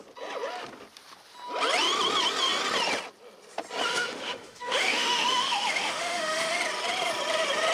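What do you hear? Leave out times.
Electric motor and geared drivetrain of a 1/8-scale Traction Hobby Founder II RC rock crawler whining in repeated bursts as the throttle is worked, the pitch rising and falling with motor speed while the truck climbs over rocks.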